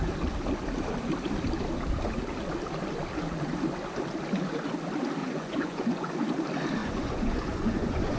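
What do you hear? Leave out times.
Shallow mountain stream running over rocks close by, with small splashes of a hand moving in the water.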